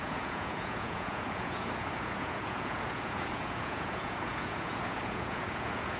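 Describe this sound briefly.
Steady outdoor background noise, an even hiss like distant traffic or wind, with no calls or other clear events.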